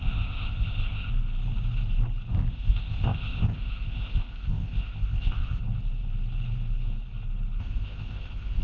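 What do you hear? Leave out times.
Honda CRX engine running hard as the car is driven at speed on an autocross course: a loud, steady low drone with a higher steady hiss on top.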